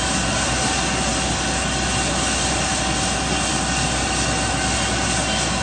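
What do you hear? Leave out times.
MD 902 Explorer twin-turbine air ambulance helicopter running on the ground with its rotor turning. It makes a steady turbine whine over an even rotor and engine rush.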